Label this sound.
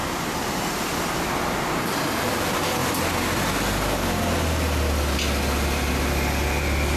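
motorcycle engine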